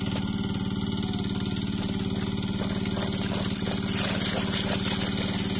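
A small engine idles steadily throughout. From about four seconds in, water splashes as live fish thrash in a wicker basket on wet mud.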